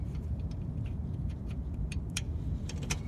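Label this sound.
handling noise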